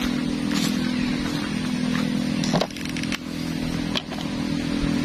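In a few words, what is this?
engine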